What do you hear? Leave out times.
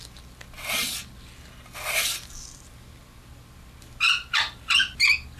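Rusty old manual playing-card shuffler being worked by hand. After a few short scrapes.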